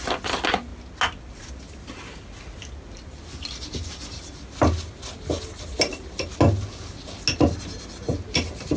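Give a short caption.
Metal parts of a Stanley No. 8 plane's frog clinking and knocking as they are handled and set down on a bench, with short rubbing and handling noises. The sounds come in short clusters with quiet gaps between.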